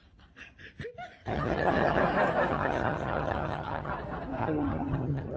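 Many people laughing together, starting suddenly about one and a half seconds in and going on loudly to the end.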